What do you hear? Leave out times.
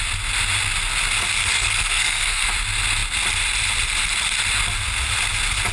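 A 2011 Subaru WRX driven hard on wet pavement: heavy wind buffeting on the microphone with tyre spray hissing and road noise, heard from outside the car.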